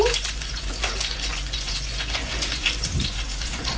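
Sliced mushroom frying in hot olive oil in a pan, a steady crackling sizzle. A short rising vocal sound comes right at the start.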